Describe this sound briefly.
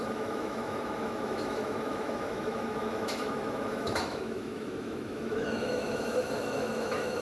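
Steady rushing noise of commercial wok burners and the overhead extraction hood, with a few sharp metal clicks of a ladle against the wok.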